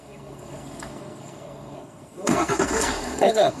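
A BMW 7 Series engine starting by remote command from its display key with no driver inside. It catches suddenly about two and a half seconds in, after a quiet stretch, and keeps running.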